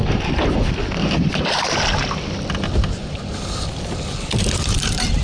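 Wind buffeting the microphone as a small bass is swung aboard a fishing boat and flops on the carpeted deck, with a sudden cluster of thumps about four and a half seconds in.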